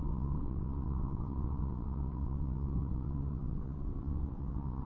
Sounds of the Night - 2, Malvern, UK
This recording starts at 2 am on a busy night with workmen removing the stage after a show, traffic, dogs, voices, muntjac, trucks, jets and alarms. The mics are on the roof again facing east into the wind towards the Severn Valley with the slope of the land and the breeze bringing the sounds up from below. Recorded in real time by laying the mics on the roof which is angled at 45 degrees. This seems to exaggerate the stereo image and boost the audio maybe by adding reflected sound. The red marker on the map is on the area where most of the sounds originate.
MixPre 6 II with 2 Sennheiser MKH 8020s in a home made wind jammer.
England, United Kingdom, 29 August